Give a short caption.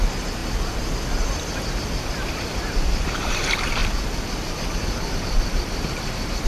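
Kayak paddling, heard muffled through a GoPro waterproof case: the paddle dips and water washes against the hull.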